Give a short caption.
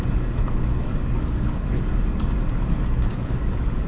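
Computer keyboard typing: irregular runs of quick keystrokes over a steady low hum.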